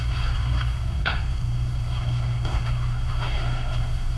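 Paper pages of a picture book being handled and turned, faint rustling with one sharp tap about a second in, over a steady low hum.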